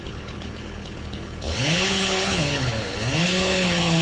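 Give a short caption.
Two-stroke chainsaw idling.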